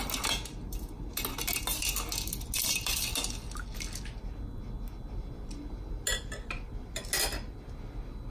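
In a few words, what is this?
ladle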